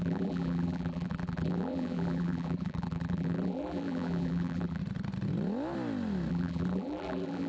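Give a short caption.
Ducati Panigale V4 SP2's 1,103 cc Desmosedici Stradale V4 engine idling steadily on the standing bike, with five sharp throttle blips, each rising in pitch and falling straight back to idle.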